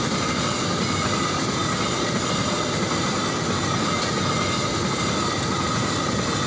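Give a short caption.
Freight train of flat wagons rolling past at close range: a loud, steady rumble and rattle of wheels on rail.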